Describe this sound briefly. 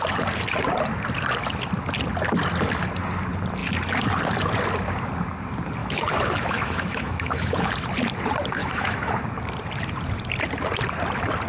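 Paddling an inflatable kayak on calm water: irregular paddle splashes and drips, with water lapping against the hull.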